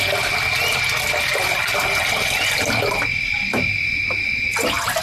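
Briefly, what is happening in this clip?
Water splashing or pouring in three spells.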